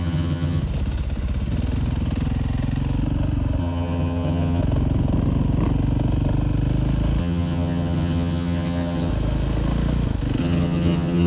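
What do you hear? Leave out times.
Dirt bike engine running under the rider, revving up and down again and again as the bike works up a rocky, loose climb.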